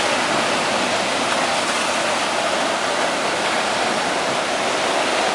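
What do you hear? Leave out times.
Ocean surf breaking and washing up a sandy beach.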